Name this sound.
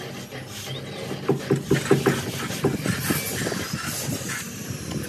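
trowel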